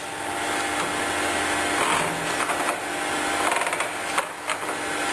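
Colchester Mascot lathe headstock with a steady mechanical hum, and several clicks and clunks as the spindle speed-selector lever is worked and the gears are nudged into mesh.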